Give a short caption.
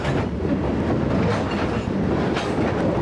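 Freight train cars rolling past close by over a short steel bridge: a steady rumble of wheels on rail, with irregular clacks as the wheels cross the rail joints.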